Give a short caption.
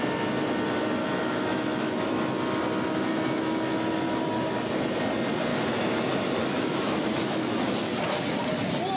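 Sports car cabin at high speed: steady engine and wind noise.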